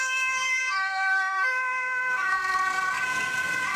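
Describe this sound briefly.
Two-tone emergency sirens of an ambulance and its police motorcycle escort, alternating high and low without a break. The vehicles pass close, with tyres hissing on the wet road.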